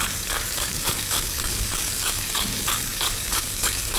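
A hand pepper mill grinding pepper onto poultry breasts in a hot cast-iron grill pan, over a steady sizzle with irregular sharp crackles a few times a second.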